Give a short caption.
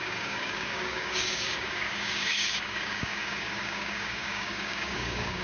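End mill on a CNC milling machine cutting an aluminium block under flood coolant: a steady cutting tone over a hiss.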